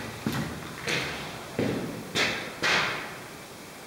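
Footsteps on a hard floor, about six steps at an even walking pace, each a short thud with a scuff; the last and loudest comes about three seconds in.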